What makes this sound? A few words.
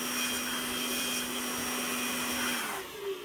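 air blower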